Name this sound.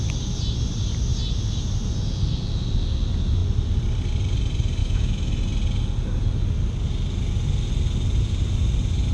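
insect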